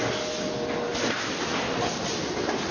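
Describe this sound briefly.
Automatic cardboard case-packing machine running, its moving parts clicking and knocking irregularly as it folds case blanks.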